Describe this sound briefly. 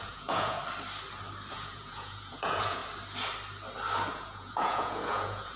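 Metal spoon stirring and scraping thick grated-carrot halwa round a pan, with repeated clinks of the spoon against the pan.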